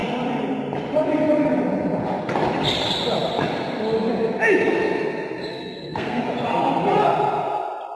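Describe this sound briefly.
Badminton rally in a large indoor hall: rackets striking the shuttlecock.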